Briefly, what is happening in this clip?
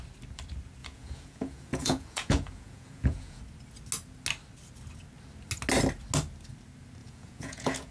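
Irregular clicks and clacks of hand tools on a workbench: Irwin one-handed bar clamps being squeezed tight on a wooden box and a metal combination square being handled and set down.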